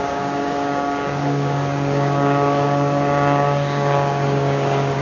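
Engine of a propeller aerobatic plane droning steadily overhead as it manoeuvres, its pitch stepping up slightly about a second in.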